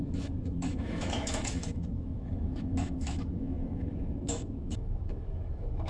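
Scattered light metallic clicks and taps of a wrench working at a stuck mounting bolt that holds a pressure washer pump to its engine's input shaft.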